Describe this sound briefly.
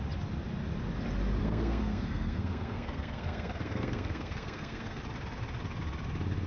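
Street traffic: motor vehicles passing close by over a constant low rumble.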